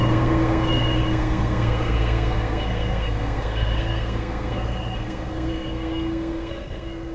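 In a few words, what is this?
backup alarm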